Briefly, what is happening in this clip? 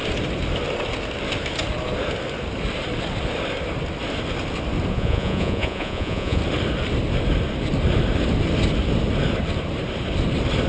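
Wind rumbling on the microphone of a bike-mounted camera as a mountain bike rides a dirt cross-country track, with rattles and knocks from the bike over rough ground.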